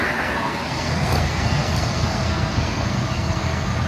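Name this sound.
vehicle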